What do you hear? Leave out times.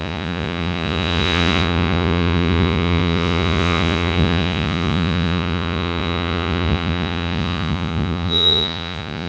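Riding a motorcycle through town traffic: the bike's engine running with wind and road noise and other vehicles passing.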